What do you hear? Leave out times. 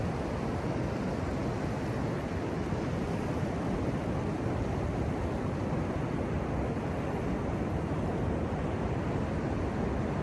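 Ocean surf breaking on a beach: a steady wash of noise, with no single wave crash standing out.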